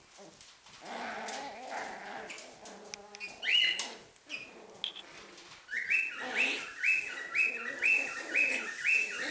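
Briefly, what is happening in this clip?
Schipperke puppies play-fighting: scattered growls with a few sharp yelps.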